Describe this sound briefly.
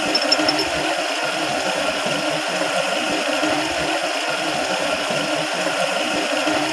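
Water aspirator running at full flow: a steady rush of tap water through the aspirator, drawing suction through the Büchner funnel and filter flask.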